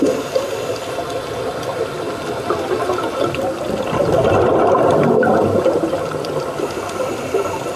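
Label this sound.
scuba bubbles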